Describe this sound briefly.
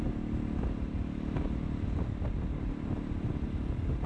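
Motorcycle engine running steadily at cruising speed, its note holding at about the same pitch throughout.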